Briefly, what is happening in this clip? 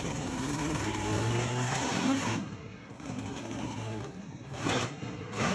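Monster truck engine running hard and revving as the truck drives across the dirt, its pitch climbing in places.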